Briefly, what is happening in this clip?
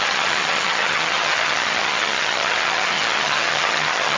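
Steady rushing noise, even and unbroken throughout, with no distinct sounds standing out from it.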